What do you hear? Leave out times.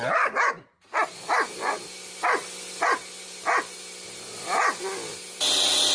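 A pressure washer's motor and pump hum steadily while a German Shepherd barks and snaps at the spray.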